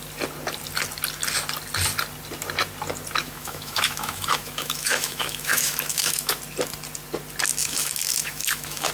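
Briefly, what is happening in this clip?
Close-miked chewing and biting of crisp food, blanched cuttlefish and raw vegetables.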